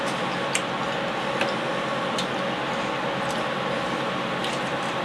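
People chewing chicken nuggets: a few scattered, irregular light clicks over a steady background hiss and faint hum.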